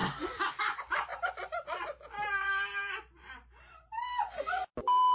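A girl laughing hard in short bursts, with a drawn-out high wavering laugh in the middle. About four and a half seconds in, a loud steady beep cuts in and holds for about a second.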